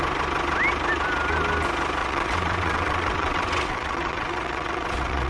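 Tractor engine running steadily, with a few short chirps about half a second in and a few faint ticks.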